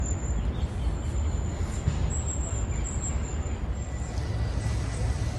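Outdoor ambience: a steady low rumble with thin, high-pitched bird calls repeating over it, stopping about four seconds in.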